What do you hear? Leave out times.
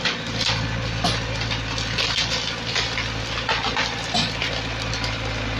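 A hung-up conifer being dragged down by a steel cable.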